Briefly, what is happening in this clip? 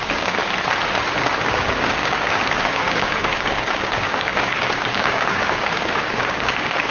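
Audience applause in a concert hall.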